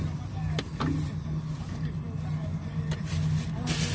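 A steady low engine hum, like a vehicle idling, with a few light clicks over it.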